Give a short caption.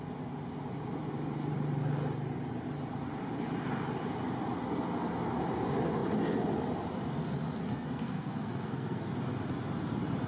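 Road traffic going past: motor vehicle noise that swells and fades several times, with brief low engine tones as vehicles pass.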